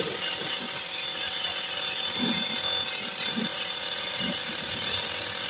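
Compressed-air paint spray gun hissing steadily as it sprays paint onto a steel tractor wheel rim, with a steady machine hum underneath.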